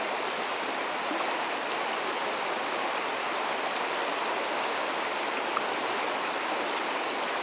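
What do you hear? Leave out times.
Tohickon Creek running shallow over rocks and riffles.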